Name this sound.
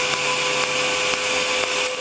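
TIG welding arc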